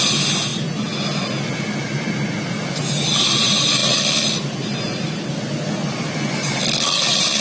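A man's nasal snoring: hissy, breathy snores, one tailing off at the start, another about two and a half seconds in, and a third starting near the end, over a steady low hum.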